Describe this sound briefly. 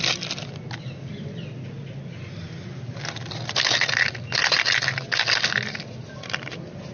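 Plastic candy wrappers and small plastic candy containers handled and opened by hand.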